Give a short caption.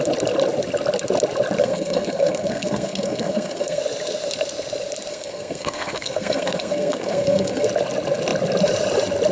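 Muffled underwater sound picked up by a camera held under the sea: a steady hum with a wash of water noise and many scattered sharp clicks, swelling and fading slowly.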